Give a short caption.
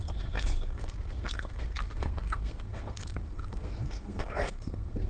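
Close-miked eating: a person chewing soft roti dipped in gravy, with many short wet mouth clicks and smacks.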